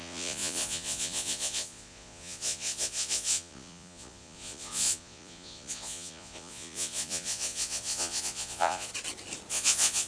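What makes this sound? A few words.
nail file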